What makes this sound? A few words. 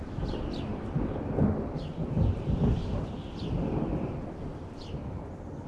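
rumble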